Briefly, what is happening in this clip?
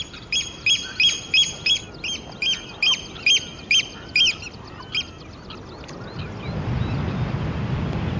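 Birds calling over a faint background wash.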